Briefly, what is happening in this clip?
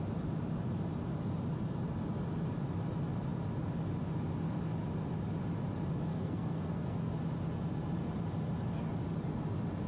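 Cabin noise of a Cessna P210 Silver Eagle's Rolls-Royce turboprop in flight, heard from inside the cockpit: a loud, unchanging low drone with a few thin steady tones above it.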